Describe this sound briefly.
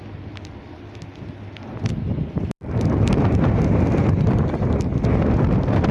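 Strong wind buffeting the microphone in loud, uneven gusts on the open deck of a ship in a storm.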